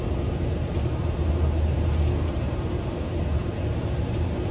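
Airliner engine noise: a steady low rumble with a faint steady hum above it.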